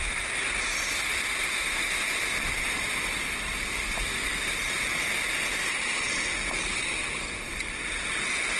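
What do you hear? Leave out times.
Surf washing and foaming over a rocky reef shelf, with wind buffeting the microphone in a low rumble. It begins after a moment of silence.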